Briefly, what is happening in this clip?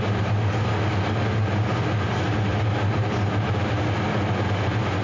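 Chengdu Metro Line 1 subway car running between stations, heard from inside the car: a steady rumble of wheels on rail and running gear through the tunnel.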